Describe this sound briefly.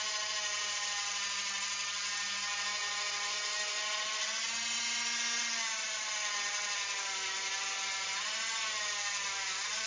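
Handheld rotary tool running with a small disc held against a brass lighter part, a steady whine whose pitch keeps sagging and recovering as the disc is pressed on and eased off.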